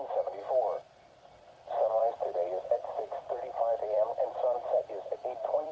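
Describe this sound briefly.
Automated NOAA Weather Radio voice reading the forecast broadcast from a Midland weather alert radio's small speaker. It sounds thin and narrow, in phrases with short pauses between them.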